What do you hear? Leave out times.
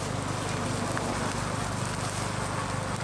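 Egg, shredded cabbage and bulgogi patties sizzling on a flat griddle, a steady frying hiss over a constant low hum.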